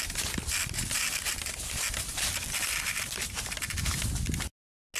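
Footsteps crunching on dry leaf litter and twigs, with clothing and a backpack brushing through branches and some rumble from the handheld camera. The sound cuts out for a moment near the end.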